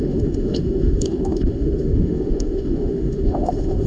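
Muffled underwater ambience picked up by a submerged camera in shallow sea water: a steady low rush of moving water with scattered faint clicks, and one soft knock about one and a half seconds in.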